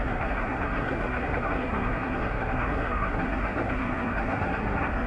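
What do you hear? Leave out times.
Honda CR125 single-cylinder two-stroke engine running at idle after a top-end rebuild with a new piston.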